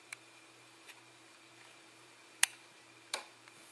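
A few short, sharp clicks, the loudest about two and a half seconds in and another soon after, over a faint steady low hum.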